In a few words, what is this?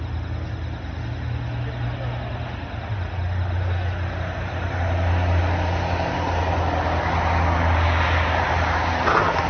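traffic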